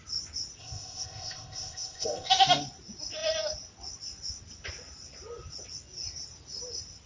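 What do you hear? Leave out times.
Steady high chirring of an insect chorus, with a few short, wavering animal calls over it.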